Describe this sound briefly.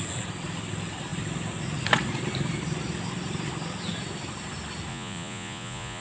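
Outdoor riverside ambience.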